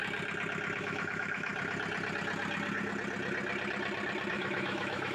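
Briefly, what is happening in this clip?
Kubota KH-90 mini backhoe's diesel engine running steadily at idle after its fuel injectors were rebuilt.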